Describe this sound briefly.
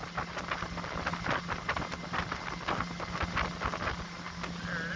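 90 horsepower Mercury four-stroke outboard running steadily flat out, near 6,000 RPM, on a pontoon boat under way. Its steady hum sits under gusting wind noise on the microphone and irregular crackling splashes of water.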